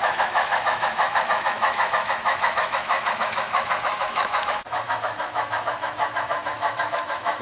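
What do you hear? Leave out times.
HO-scale model steam locomotive running, giving a fast, even rhythmic beat with little bass, as from a small onboard speaker or the model's drive.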